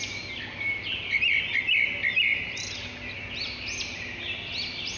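Birds chirping: a run of repeated high arching calls, with a louder cluster of short chirps between about one and two and a half seconds in.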